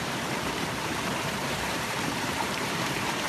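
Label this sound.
stream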